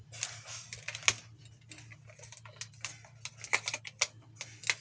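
Irregular small plastic clicks and knocks as a ring light and its mount are handled and fitted onto a tripod stand, over a steady low hum.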